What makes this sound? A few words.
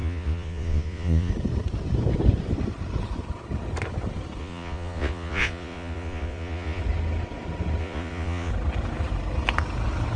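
parking sensor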